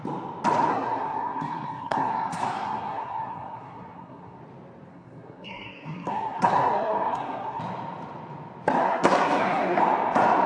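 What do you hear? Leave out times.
Racquetball rallies: the hard rubber ball cracking off racquets, walls and floor, each hit ringing in the echoing enclosed court. The hits come in four runs of play with short pauses between, and a brief high squeak comes just before the last run.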